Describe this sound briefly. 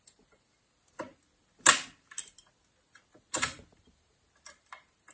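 Lever-lock picks working in the keyhole of a Mottura 52771 lever mortise lock: scattered, irregular metallic clicks and ticks as the levers are lifted and set. A few sharper clicks stand out.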